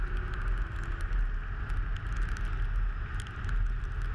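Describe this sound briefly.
Rally car at speed on a special stage, heard through an outside-mounted camera.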